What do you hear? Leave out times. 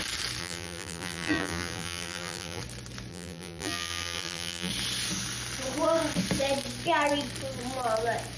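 Egg-dipped bread slices sizzling as they fry in a nonstick pan, with a few light taps and scrapes of a spatula turning them.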